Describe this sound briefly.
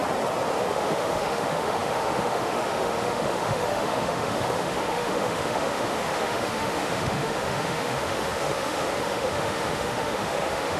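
Muddy flash-flood water rushing and churning over the ground in a steady, dense rush of noise.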